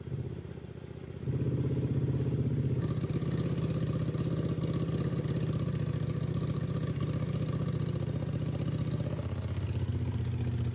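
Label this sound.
motorcycle engine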